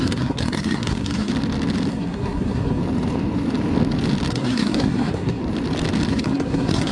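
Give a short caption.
Wind rushing over the microphone as a bicycle rolls downhill at speed on an asphalt road, a steady low rush with tyre noise beneath it.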